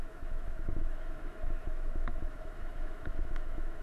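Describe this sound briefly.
A dog sulky rolling over a dirt bush track: a steady rumble from the wheels and frame, with scattered clicks and knocks from the cart rattling over bumps.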